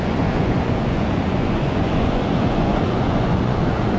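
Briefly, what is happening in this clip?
Surf breaking and washing up a sandy beach.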